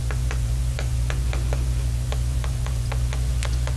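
Chalk writing on a chalkboard: a string of sharp, irregular taps, about three a second, as each stroke strikes the board, over a steady low hum.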